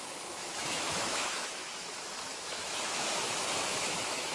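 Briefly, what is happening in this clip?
Small sea waves breaking and washing up a pebble beach.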